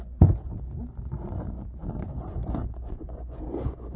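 A small cardboard box being cut and pried open: scratchy scraping and rubbing of cardboard with small clicks, after a sharp knock about half a second in.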